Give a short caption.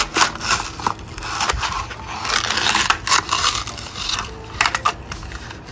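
Clear plastic blister of a Hot Wheels card crackling and crinkling as it is squeezed and torn open to free the toy car, with several sharp plastic snaps.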